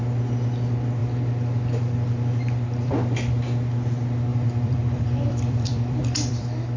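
Eating sounds: fried street food being picked off a plastic tray and chewed, heard as a few sharp clicks and taps over a steady low hum. The loudest click comes about six seconds in.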